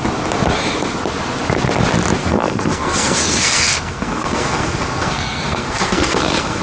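Hand rubbing and pressing on an inflated vinyl toy fox: scattered clicks and rubbing sounds, with a brief hissing rub about halfway through.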